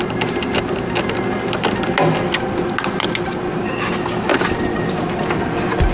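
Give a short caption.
Scattered sharp metal clicks and taps of a socket wrench working the nut on a car battery's negative terminal clamp as the clamp is loosened and lifted off to disconnect the battery. A steady low hum runs underneath.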